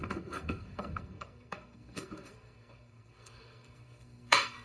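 Lid of a metal gallon can being pried off with a screwdriver: a run of light metallic clicks and taps, then a loud metal clank near the end as the lid comes away.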